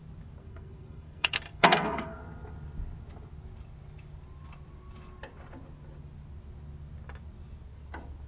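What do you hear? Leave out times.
Metal clanks and small clicks from hand tools working on a Case 1190 tractor's seat mounting hardware.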